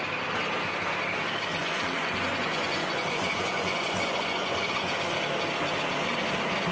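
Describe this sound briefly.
Portable band sawmill driven by a Kohler gasoline engine, running steadily while the band blade cuts through a log: a continuous mechanical drone with steady tones over the noise of sawing.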